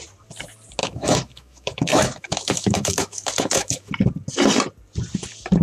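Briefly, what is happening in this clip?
Packaging of a sealed 2017 Bowman Chrome hobby box crinkling and tearing as it is opened by hand.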